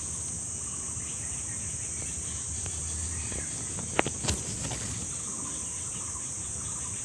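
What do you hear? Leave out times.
Steady, high-pitched insect trilling.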